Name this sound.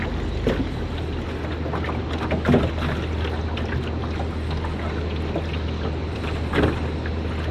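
boat ambience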